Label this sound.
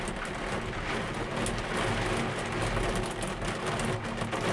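rain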